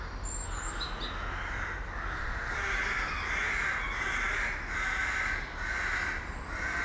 Hautmont, France - Unhappy crows
Into the abandoned and literally pulverized Haumont bunker, a large colony of crows keeps an eye on the babies on the nests. Birds are very unhappy I'm here. During a small storm, with a very unfriendly neighborhood, a completely destroyed bunker and all this crows, I just find the place oppressive.